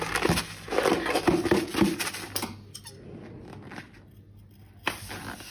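Rubber balloons being handled: a run of short clicks and squeaks for the first two and a half seconds, then much quieter, with one more click about five seconds in.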